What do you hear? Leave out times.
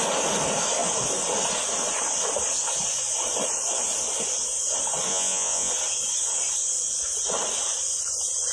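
Insects droning in a steady, high-pitched chorus.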